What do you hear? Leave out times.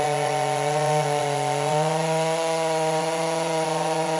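Stihl MS250 two-stroke chainsaw running at full throttle while cutting through hard, seasoned yellow locust, its engine note held steady under load.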